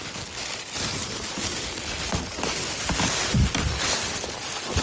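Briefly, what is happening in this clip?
Rustling and crinkling of someone moving about in a rice paddy, with a few scattered soft knocks.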